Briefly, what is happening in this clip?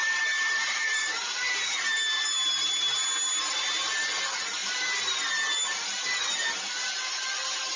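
Electric drill clamped in a homemade wooden drill-press stand, running and boring into a small softwood block, its whine shifting in pitch as the bit cuts.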